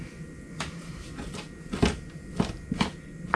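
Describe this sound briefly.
Two-handled fleshing knife scraping fat and membrane off a beaver pelt on a fleshing beam, in irregular strokes.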